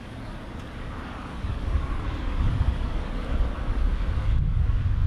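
Low rolling thunder rumble that swells about one and a half seconds in and keeps rumbling.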